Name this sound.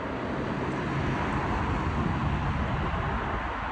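traffic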